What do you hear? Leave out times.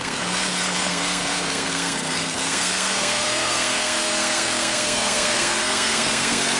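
Dirt-track race car engine heard from inside the car.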